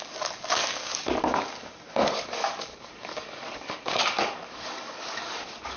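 Packaging crinkling and rustling as a sealed trading-card box is unwrapped and opened, with scattered sharp crackles and a few light knocks of cardboard.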